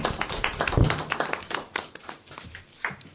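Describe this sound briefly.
A small audience applauding.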